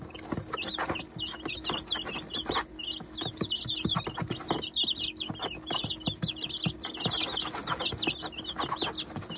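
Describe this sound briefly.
A flock of 19-day-old chicks peeping continuously in short, high notes while pecking at feed, with many quick pecking ticks against a faint steady hum.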